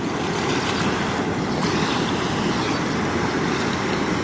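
Steady rushing of fast-flowing, turbulent canal water, mixed with wind on the microphone.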